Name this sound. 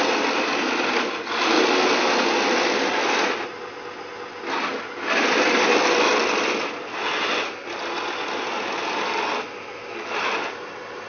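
RC tank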